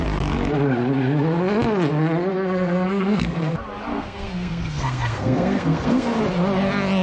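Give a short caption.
Rally cars driven flat out on a tarmac stage, engines revving hard and falling back at each gear change and corner, one car after another, with tyre squeal.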